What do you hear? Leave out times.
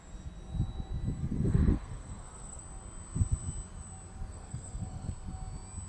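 Parkzone S.E.5a RC model biplane's electric motor and propeller whining as it flies, the pitch rising and falling as it turns and passes, with wind buffeting the microphone in gusts.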